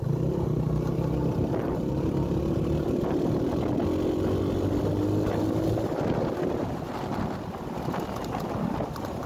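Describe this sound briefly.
Heavy motorbike's engine running under load on a climb, its pitch rising and falling as the rider opens and eases the throttle and changes gear.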